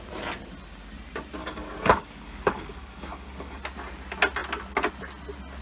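Hard plastic and stainless steel parts of a volumetric depositor knocking and clunking as the hopper and filler unit are handled and seated on the machine: a run of separate sharp knocks, the loudest about one and a half seconds in and a quick cluster near the end. A low steady hum runs underneath.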